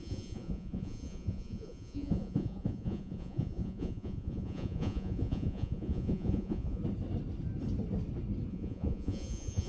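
Seoul Subway Line 2 train running, heard from inside the car: a steady low rumble of wheels on rail, with a faint wheel squeal at first. About two seconds in it grows louder, with a dense clatter and rattle of wheels over the track.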